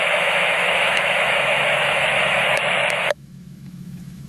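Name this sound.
radio static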